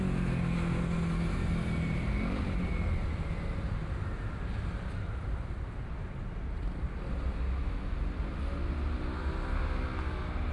walking on the Road, Environmental sounds, Motorcycle sound, Traffic Sound, Binaural recordings, Zoom H4n+ Soundman OKM II
Taipei City, Taiwan, 6 February, ~18:00